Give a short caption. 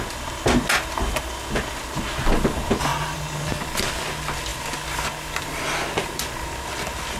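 Playing cards being handled: scattered soft clicks and rustles of the cards.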